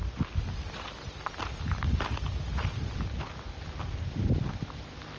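Footsteps of a person walking across grass, irregular soft thuds and scuffs over a low rumble on the microphone.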